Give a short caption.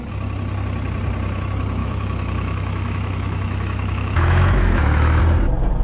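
Swaraj tractor's diesel engine running hard as the tractor drives through soft desert sand, its pitch and load shifting.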